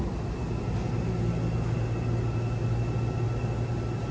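Steady low hum of a Seoul Subway Line 4 train car heard from inside the car, with a faint thin whine joining about a second in.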